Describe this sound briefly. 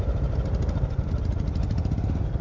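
Motorcycle engine running steadily while the bike is ridden, with a dense low rumble.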